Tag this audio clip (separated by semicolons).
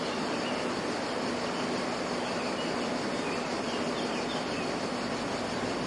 agriculture; country; countryside; dog; farmland; Italy; landscape; marche; meadowland; rural